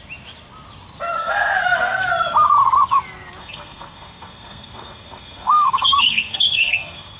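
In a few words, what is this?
zebra dove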